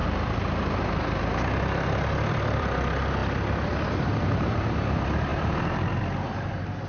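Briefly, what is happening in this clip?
Diesel engines running steadily, from a Dodge Ram diesel pickup and a John Deere farm tractor, a low rumble under a noisy top.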